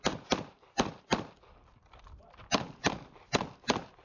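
Semi-automatic pistol fired rapidly during a timed stage, about nine sharp shots, mostly in quick pairs about a third of a second apart, with a break of over a second in the middle while the shooter moves to the next targets.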